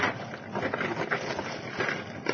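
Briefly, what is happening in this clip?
Plastic Lego baseplates being handled and shuffled: scattered rustling and scraping.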